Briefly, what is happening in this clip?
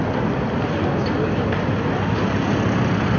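Outdoor roadway ambience.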